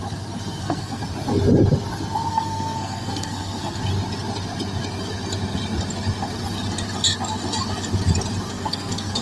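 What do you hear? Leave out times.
Large Komatsu crawler bulldozer's diesel engine running steadily as it pushes and levels sand with its blade.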